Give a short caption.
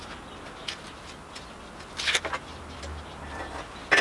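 Scattered light clicks and taps from measuring and marking out heavy steel angle with a tape measure, over a low steady hum.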